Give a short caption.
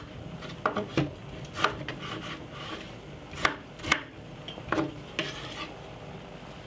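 Knife cutting a peeled potato into chunks on a wooden chopping board.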